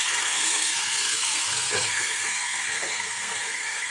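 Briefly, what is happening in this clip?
Whole tilapia frying in a hot greased pan: a few metal clicks and a short ringing clink.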